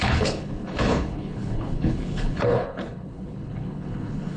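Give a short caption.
Kitchen cabinet drawers and doors being pulled open and knocked shut: a run of wooden knocks and clatters.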